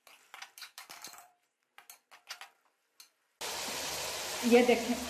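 A metal spoon giving a few scattered light clicks and taps against a metal cooking pot while chicken is stirred. About three and a half seconds in, the steady sizzle of chicken frying in oil starts, with a spoon scraping the pot near the end.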